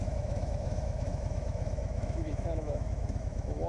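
2015 Harley-Davidson Freewheeler trike's V-twin engine idling steadily, with a low, even pulsing.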